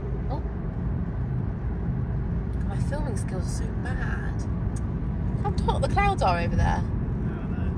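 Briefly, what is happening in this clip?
Road and engine noise inside a moving car.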